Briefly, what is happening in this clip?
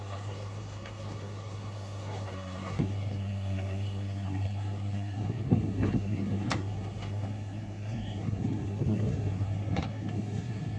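Diesel engines of a JCB backhoe loader and a Mahindra 575 DI tractor running steadily as the backhoe digs earth and dumps it into the tractor's trolley, with scattered knocks and clatter from the bucket and falling earth and stones.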